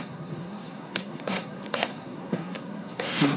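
Cordless drill with a 5/16-inch nut driver tightening the stainless steel clamp screws of a rubber no-hub coupling. It runs in short spurts with clicks, the longest spurt about three and a half seconds in.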